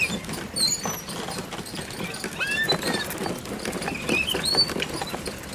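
Busy street traffic heard from a cycle rickshaw: a steady low rumble with clatter and knocks, and many short high squeaks and chirps scattered throughout.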